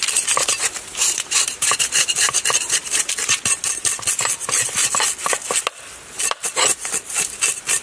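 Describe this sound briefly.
Knife scraping the scales off a whole Boesemania fish on a wooden chopping block.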